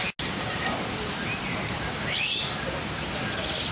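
Steady sizzle of onion slices frying in hot oil in an iron pan, with a bird chirping a few times, loudest about halfway through.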